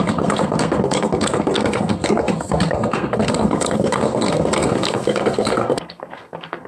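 Rapid, irregular clicking and tapping of small hard objects, dense and steady, dropping suddenly to fainter, sparser clicks about five and a half seconds in.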